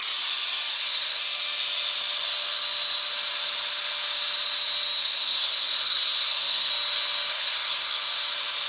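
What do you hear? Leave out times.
CNC router spindle running at high speed as it engraves a house-number plate: a loud, steady whine with cutting noise, several tones held throughout.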